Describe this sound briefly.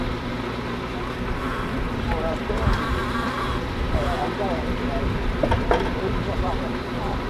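Indistinct chatter of people talking over a steady low hum, with a few small clicks.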